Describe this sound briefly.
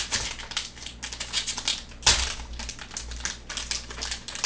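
A cardboard 2022 Topps Tier One hobby box being handled and opened by gloved hands, with scattered knocks and scrapes.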